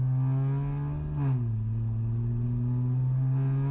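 Straight-piped BMW N54 twin-turbo inline-six accelerating hard: the exhaust note climbs in pitch, drops quickly at a gear change about one and a half seconds in, then climbs again in the next gear.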